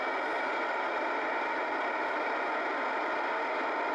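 Steady FM static hiss from a communications receiver tuned to the SO-50 satellite's 436.78 MHz FM downlink, with the squelch open and no station coming through.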